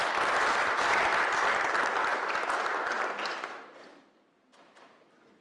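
Congregation applauding, a dense clapping that dies away about four seconds in, followed by a few faint knocks.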